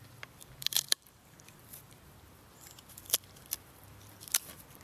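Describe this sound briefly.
A Puli dog gnawing on a wooden branch, its teeth cracking on the wood in sharp clicks.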